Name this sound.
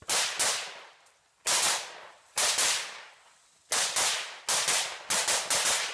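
gunshots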